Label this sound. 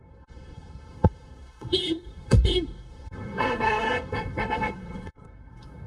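car horn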